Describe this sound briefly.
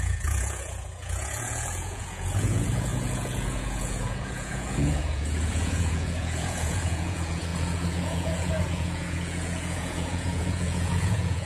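Hino dump truck's diesel engine running.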